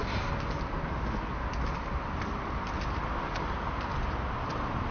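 Steady rushing of a small, fast-flowing stream, with faint clicks of footsteps on paving.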